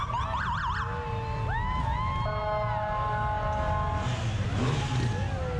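Police motorcycle sirens giving short warbling yelps and swooping chirps, with a few held tones, over the low rumble of motorcycle engines as a police motorcycle escort rides past.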